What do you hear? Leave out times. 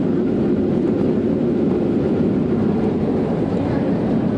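Loud, steady roar inside an airliner cabin during the landing rollout: engine and airflow noise as the plane decelerates on the runway just after touchdown.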